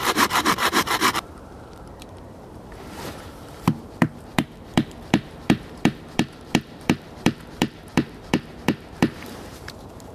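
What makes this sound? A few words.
hatchet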